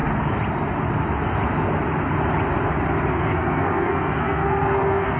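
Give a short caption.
Steady outdoor ambience of insects chirring, with faint repeated high chirps, over an even low rumble and hiss.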